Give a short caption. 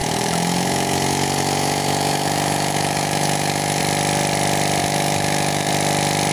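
Small single-cylinder slide-valve model steam engine running slowly with a fast, even beat.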